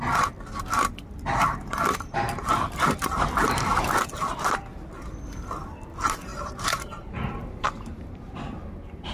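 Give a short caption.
Katla fish being cut on a boti's fixed upright blade: a busy run of scraping, crunching strokes as the blade goes through skin, scales and bone.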